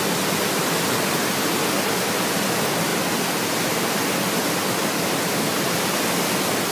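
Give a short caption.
River in flood pouring over a weir: a steady, unbroken rush of turbulent water.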